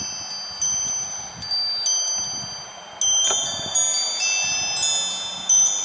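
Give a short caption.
Wind chimes ringing irregularly, clear high notes struck one after another and hanging on.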